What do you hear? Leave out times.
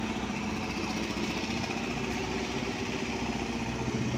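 Vehicle engine idling steadily, an even low hum over an open-air noise background.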